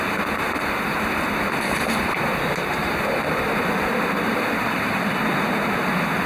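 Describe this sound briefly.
Rustling and footsteps of someone pushing through leafy forest undergrowth, over a steady rushing background.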